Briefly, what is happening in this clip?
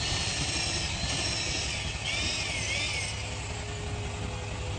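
Corded electric hand drill with a long wood bit boring into the hardwood timber of a wooden fishing boat's bow. The motor whines under load.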